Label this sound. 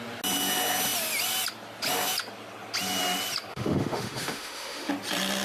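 cordless drill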